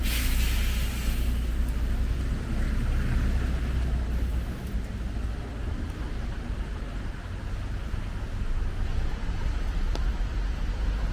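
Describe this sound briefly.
City street traffic on wet pavement in the rain: a steady low rumble of passing vehicles under an even hiss, with two short sharp hisses.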